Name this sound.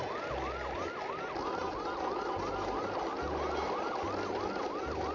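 siren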